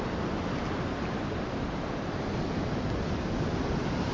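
Steady rush of ocean surf breaking and washing up the beach, with wind noise on the microphone.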